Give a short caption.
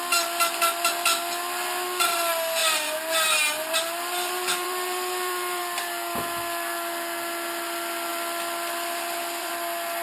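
Dr. Tech CS-020 heavy-duty commercial blender running at high speed, grinding chunks of wood: a steady motor whine with dense rattling of wood pieces against the jar.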